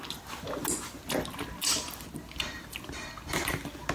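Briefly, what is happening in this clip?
A person eating chicken and rice close to the microphone: chewing and mouth smacks, with scattered clicks as a fork and fingers work food in a plastic takeout container.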